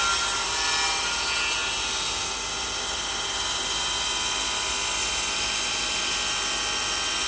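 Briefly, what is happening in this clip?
Band saw cutting through a block of wood.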